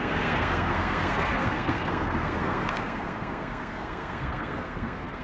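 Steady rushing noise of a passing vehicle, loudest a second or two in and then slowly fading.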